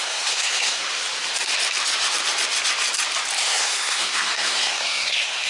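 Knife blade scraping along the backbone of a zander as it is filleted: a faint, continuous scratchy rasping, the sign that the blade is running on the bone.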